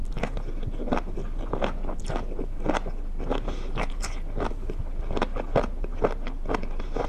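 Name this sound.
chewing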